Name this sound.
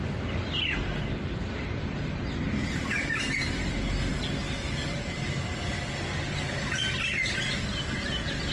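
shrike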